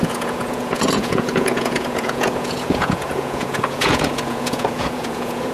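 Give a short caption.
Wooden blocks and a clamp being handled on a wooden workbench: scattered separate knocks and clicks as pieces are set down and worked.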